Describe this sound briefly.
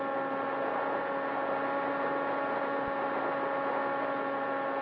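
Popwing FPV flying wing's electric motor and propeller whining at a steady pitch, heard through the onboard camera.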